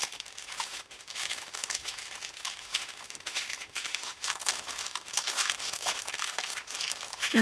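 Clear plastic crinkling and crackling as hands handle a strip of small bags of diamond painting drills and press them against the plastic sheet covering the canvas. It goes on as a steady run of irregular crackles.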